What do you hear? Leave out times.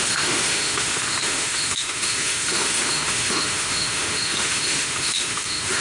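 Chicken thighs sizzling on the hot grate of a Pit Barrel Cooker used as an open grill, with sharp clicks and scrapes of metal tongs against the grate as the pieces are turned.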